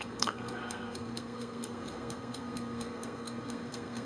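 Steady fast ticking, about four ticks a second, over a low electrical hum, with a single computer mouse click about half a second in as a menu tab is selected.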